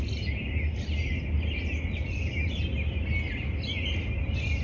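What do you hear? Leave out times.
Early-morning dawn chorus: many songbirds singing at once, with dense overlapping high-pitched calls that never let up, over a steady low rumble.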